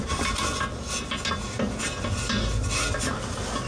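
Light, irregular metal clicks and scraping as a brake caliper's mounting bolt is turned back in by hand, metal tapping and rubbing against the caliper.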